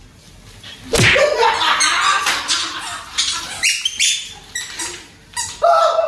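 A leather belt swung in a game lands with one loud, sharp crack about a second in. It is followed by excited shrieks and squeals from onlookers, with laughter starting near the end.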